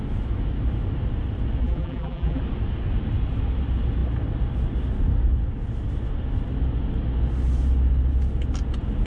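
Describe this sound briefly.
Steady low road and engine rumble inside a moving car.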